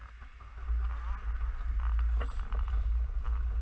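Wind rumbling on the microphone of a bike-mounted camera as the bicycle gets moving, coming in about a second in and holding steady, with light clicks and rattles from the bike on the road.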